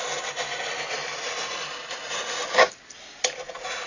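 A knife blade shaving along the edge of iron-on wood edge banding, trimming the overhang flush: a faint, steady rasping scrape. Near three seconds in there is one short louder scrape, then a brief pause before the scraping starts again.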